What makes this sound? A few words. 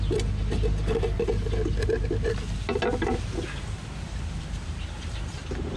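handling noise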